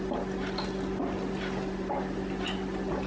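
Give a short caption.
A person gulping down a glucose-test drink from a plastic bottle.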